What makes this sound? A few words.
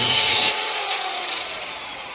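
angle grinder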